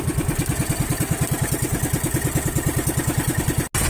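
Small fishing boat's engine running steadily with an even, rapid putter of about ten pulses a second. Near the end the sound breaks off for an instant and gives way to a rougher, windier engine noise.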